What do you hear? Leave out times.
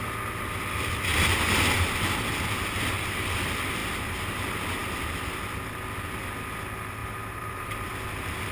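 Wind rushing over the microphone of a moving motor scooter, with the scooter's small engine running steadily underneath as it cruises along.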